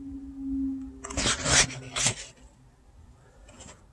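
Paper pages of a paperback illustration booklet being turned by hand, with a few quick papery swishes about one and a half seconds in and a small rustle near the end. A faint low steady hum sounds under the first second or so.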